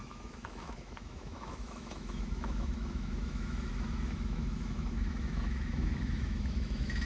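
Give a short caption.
Small car's engine running steadily at low revs as the car creeps along in low gear, heard from inside the cabin.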